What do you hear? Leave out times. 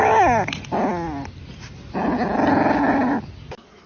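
A puppy growling in play, with a few short yelps falling in pitch between the two growls.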